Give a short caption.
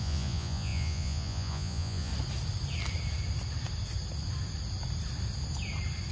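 Outdoor ambience: a steady high-pitched insect drone.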